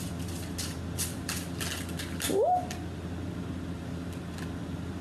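Oracle cards being shuffled and handled, a series of soft clicks and flicks of card stock. About two seconds in, a woman gives a short rising "ooh" as she looks at a card.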